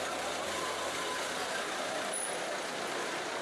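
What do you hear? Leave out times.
Busy city street traffic: car engines running close by amid the chatter of passing pedestrians.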